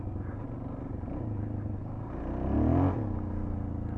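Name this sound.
motorcycle engine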